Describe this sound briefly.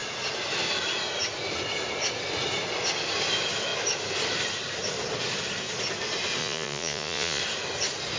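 Double-stack intermodal freight train's well cars rolling past close by: a steady rumble of steel wheels on rail, with repeated high, wavering wheel squeal and regular clicks from the wheels passing over rail joints.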